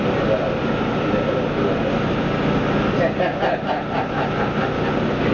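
Steady room noise with indistinct background voices, clearest about halfway through.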